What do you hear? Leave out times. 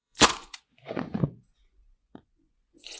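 Kitchen prep sounds.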